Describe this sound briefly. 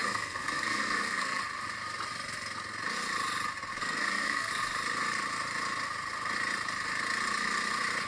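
Enduro motorcycle engine ridden off-road, its revs rising and falling throughout.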